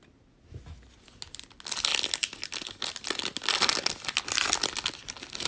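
Foil wrapper of a trading card pack being torn open and crinkled by hand, a dense crackle starting about two seconds in.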